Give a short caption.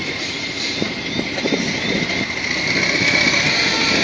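Crawler bulldozer working: its diesel engine runs steadily under irregular small knocks, with a thin high whine that swells and fades several times.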